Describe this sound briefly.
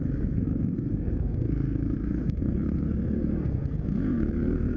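Yamaha dirt bike's engine under way, its pitch rising and falling over and over as the throttle is worked. A few sharp knocks cut in.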